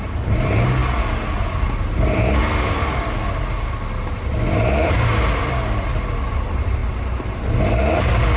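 Car engine idling with four blips of the throttle, the revs rising and falling back each time, about two to three seconds apart.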